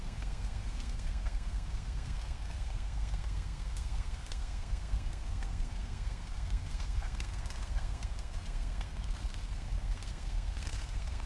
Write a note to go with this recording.
3:00 drone, still raining, a siren in the distance